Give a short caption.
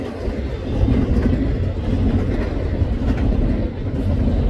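Canadian National double-stack container train's loaded well cars rolling past: a steady, loud rumble of steel wheels on rail, with repeated clickety-clack as the wheels cross rail joints.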